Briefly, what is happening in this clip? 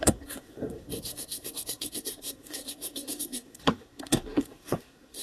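A screwdriver turning screws out of the metal gear housing of a Makita UT2221 power mixer. Runs of fast, even clicking and scraping.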